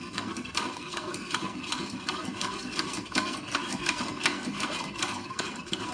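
A fork beating egg yolks and milk in a clear measuring jug, clicking rapidly against the jug's sides several times a second with a light sloshing of the liquid.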